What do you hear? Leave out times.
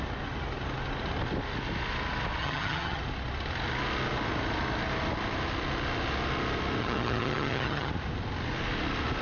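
Vehicle engines running in heavy city traffic, with steady road and wind noise.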